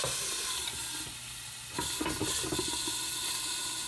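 Chicken breasts frying in butter in a non-stick pan under a glass lid: a steady sizzle, softer now the lid is on. Two sharp knocks of the lid, one near the start and a louder one about halfway through.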